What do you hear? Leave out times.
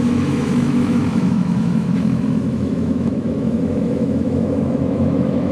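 A pack of racing go-kart engines running hard on a dirt oval, a steady mix of small engines at high revs.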